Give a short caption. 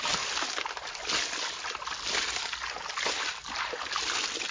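Splashing and sloshing of water with gritty scraping as a hand scoops and rinses wet gravel out of a plastic toy dump truck's bed.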